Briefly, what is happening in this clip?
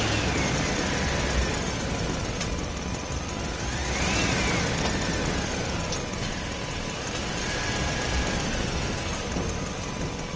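Small electric motors of a remote-control toy crane whining as it moves. The pitch rises and falls with each run, several times over.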